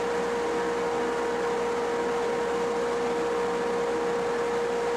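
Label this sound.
dust extractor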